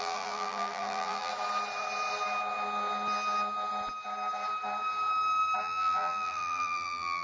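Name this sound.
siren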